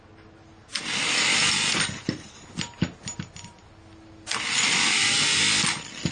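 Worx 36 V cordless lawn mower's bare DC motor switched on twice with its on-off switch. Each time it jumps straight to full speed, runs about a second and cuts off right away, with a few clicks as it stops: a plain on-off switch with no speed control.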